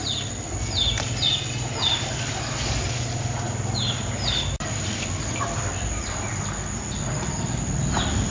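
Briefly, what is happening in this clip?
Small birds chirping over and over in short, quick rising notes.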